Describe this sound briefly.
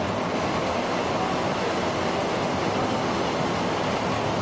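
Chicken slaughter-line processing machinery running, a steady, even rushing noise with no rhythm or change.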